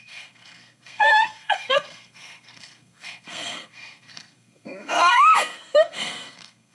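Pug giving high-pitched excited yips and whines in two short bursts, with faint breathing sounds between.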